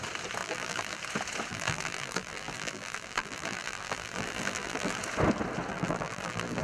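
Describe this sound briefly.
Large hailstones and heavy rain pelting cars and pavement: a loud, dense clatter of countless small impacts.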